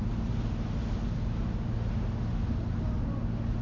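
Sightseeing boat's engine running steadily under way, a low drone, with wind buffeting the microphone and the rush of water from the boat's wake.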